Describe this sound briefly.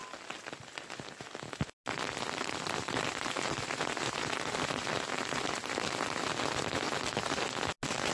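Steady rain falling, heard as an even hiss of drops.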